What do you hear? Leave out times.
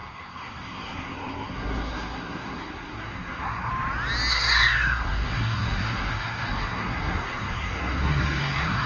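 Domestic cat's mating yowls during courtship: three long, wavering calls.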